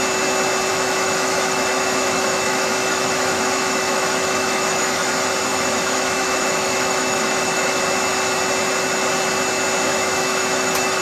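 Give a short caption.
A fan-driven electric motor running steadily, with a rushing airflow hiss and a steady hum.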